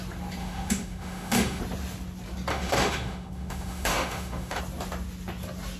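A few short knocks and clacks of things being handled and set down, the loudest about two and a half seconds in, over a steady low hum.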